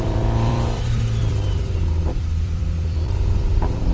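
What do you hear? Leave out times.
Mitsubishi Lancer Evolution X's turbocharged 2.0-litre four-cylinder accelerating at light throttle, revs climbing and dropping back at each of several gear shifts. A faint turbo spool whistle from the new AGT 57 mm turbo rises and falls as it builds light boost.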